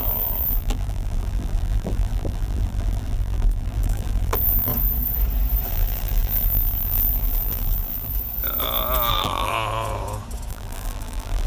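Small Fiat car's engine and road rumble heard from inside the cabin, driving slowly: a steady low rumble. About eight and a half seconds in, a short wordless voice rises over it for a second or two.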